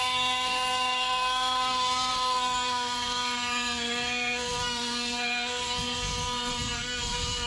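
Handheld electric grinder winding up to speed and then running with a steady whine, its pitch sagging slightly a couple of times. It is being used to cut back the marble threshold under the shower screen.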